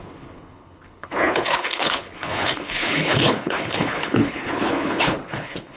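After a moment of near silence, rustling and shuffling of clothing on carpet and bedding, with scattered soft scrapes and knocks, as a child crawls across the floor and climbs onto a bed.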